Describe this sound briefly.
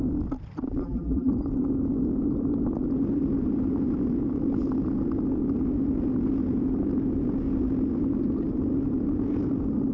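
Steady wind and road noise from a camera riding on a moving bicycle.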